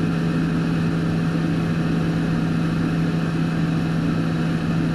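Sugon 8650 hot air station's blower running steadily, air hissing out of the handpiece with a steady low hum underneath.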